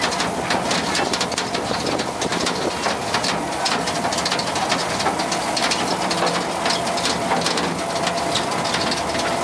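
An open train car rattling and clattering along the rails, with a dense run of clicks and knocks from the wheels and car body and a faint steady whine.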